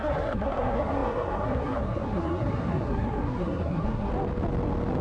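Supercharged inline-four engine of a 2016 Kawasaki Ninja H2 with an aftermarket exhaust, running at freeway speed. Its pitch climbs slightly, drops suddenly about half a second in as it shifts up a gear, then slowly sinks, with wind rush underneath.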